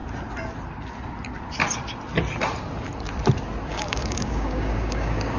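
A few sharp clicks and knocks as a Mercedes CLA Shooting Brake's front door is unlatched and swung open, with a low rumble that grows louder near the end.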